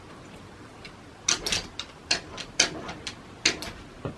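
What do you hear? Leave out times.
A Shiba Inu's claws tapping and scraping on window glass as it rears up and paws at it.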